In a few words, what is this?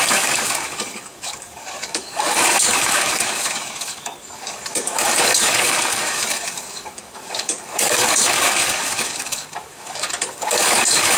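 lawn mower engine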